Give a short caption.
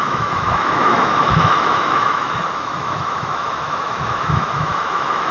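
Strong wind buffeting the microphone in irregular low thuds over the rush of rough surf breaking on the rocks.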